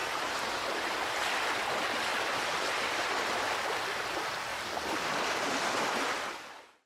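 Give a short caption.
Ocean surf, waves washing in and out in several surges. It fades in.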